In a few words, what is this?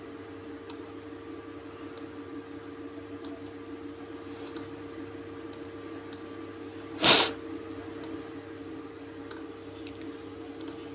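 computer mouse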